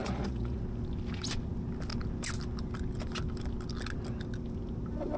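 Steady low hum of an idling boat engine, with a few short, sharp clicks and taps from handling fishing tackle.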